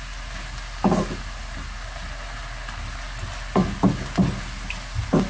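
Wooden spatula knocking against a nonstick frying pan while stir-frying fish cake and vegetables: one knock about a second in, then a quick run of four in the second half, over a low steady hiss.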